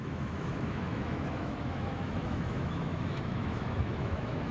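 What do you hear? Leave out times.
A motor vehicle engine running steadily nearby.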